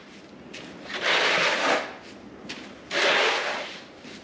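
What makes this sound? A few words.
snow shovel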